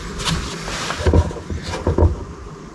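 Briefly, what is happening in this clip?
A small metal test-media clip being handled and fitted onto the post of an edge sharpness tester: scattered light clicks and taps.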